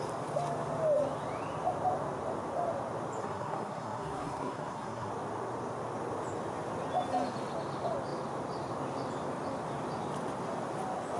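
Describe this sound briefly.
Honeybees buzzing in flight around the hive entrance, a steady hum throughout.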